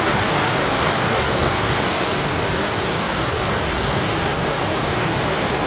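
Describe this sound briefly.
Sea surf: waves breaking and washing up the sand, a steady unbroken rush of water noise.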